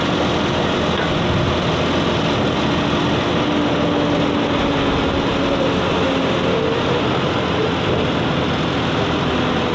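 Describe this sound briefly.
Heavy farm machinery engines running steadily: tractors at a silage clamp while a trailer tips its load of chopped maize.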